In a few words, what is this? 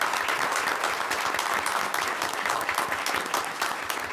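applause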